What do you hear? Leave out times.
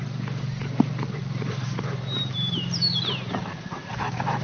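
Dogs panting faintly as they run.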